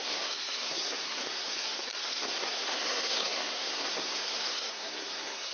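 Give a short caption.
Tropical-storm weather.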